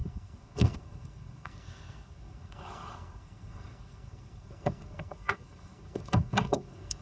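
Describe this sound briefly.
Sharp clicks and clacks of steel needle-nose pliers working a stuck plastic fuel-line connector on a fuel pump's top flange.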